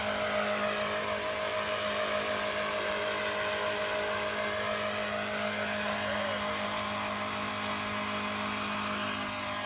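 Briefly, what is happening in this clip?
Align T-Rex 450 electric RC helicopter in an MD500 scale body, flying: a steady whine from its electric motor and gears over the whir of the rotor blades. The whir's tone sweeps up and down again and again as the helicopter moves about.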